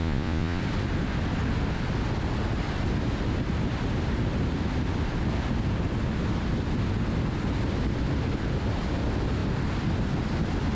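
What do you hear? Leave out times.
Steady road noise inside a car cruising at highway speed on wet pavement: the tyres hissing on the wet road, wind over the car, and a deep rumble underneath.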